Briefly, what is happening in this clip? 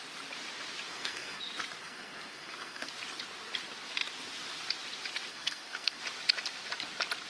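Several puppies lapping and eating from a shallow trough.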